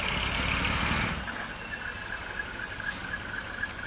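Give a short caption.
Diesel engines of decorated Japanese trucks running as they drive slowly past. After a cut, a louder truck engine revs, its pitch rising and falling, through a split exhaust manifold (mani-wari).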